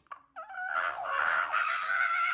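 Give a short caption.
Shiba Inu screaming as its claws are clipped: two long, high-pitched screams.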